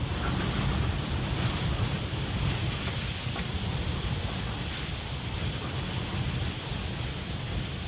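Heavy rain pouring down in a violent windstorm, a steady rushing noise with gusts rumbling on the microphone.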